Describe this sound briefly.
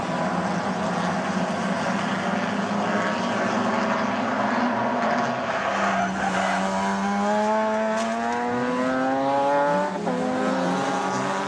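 Several race car engines accelerating hard, their pitch climbing through the gears and overlapping as the cars pass.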